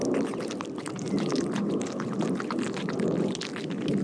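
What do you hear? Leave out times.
Cats chewing and licking carp and cat food off a PVC foam-board tray, picked up close by a microphone clipped to the tray, with many small sharp clicks from teeth and tongues throughout.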